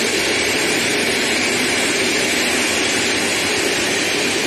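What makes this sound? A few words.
freight train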